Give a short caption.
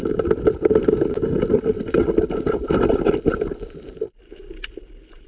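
Muffled underwater sound heard through an action camera's waterproof housing during a spearfishing dive.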